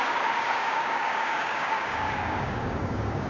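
Downtown city street ambience: a steady wash of traffic noise, with a low rumble coming in about halfway through and a faint high hum that fades out.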